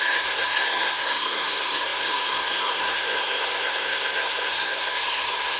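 DeWalt DCD999 cordless drill's brushless motor running steadily as it drives a 12 × 600 mm screw into timber, its whine sinking slowly in pitch under heavy load. The drill is struggling near the end of the screw, close to tripping its overload protection.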